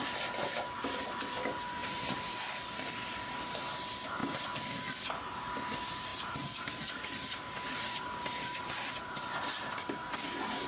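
Electrolux vacuum cleaner running with a steady high whine and a rushing hiss through its suction hose, the hiss fluttering unevenly as the nozzle is worked over dirt and mouse droppings.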